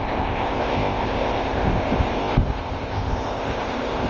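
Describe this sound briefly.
Passenger train hauled by a Siemens Vectron electric locomotive passing close by at speed: a steady rumble of wheels on rail with some clatter and a few sharper knocks as the coaches roll past.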